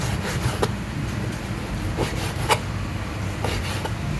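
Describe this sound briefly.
Kitchen knife cutting raw pork on a wooden cutting board: irregular knocks of the blade striking the board over a steady low hum.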